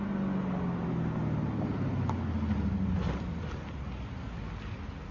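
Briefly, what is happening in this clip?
Dodge Challenger SRT 392's 6.4-litre HEMI V8 exhaust, on new quad exhaust tips, as the car pulls up toward the listener.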